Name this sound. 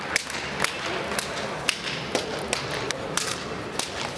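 applause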